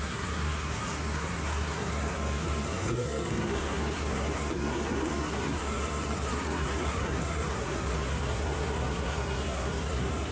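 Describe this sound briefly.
ASV RT-135 tracked skid steer with a forestry mulcher head, its engine running steadily and its tracks travelling as it drives up the mulched trail.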